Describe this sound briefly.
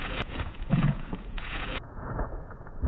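Chocolate Labrador's paws thudding on the grass as it lands from repeated leaps after a ball.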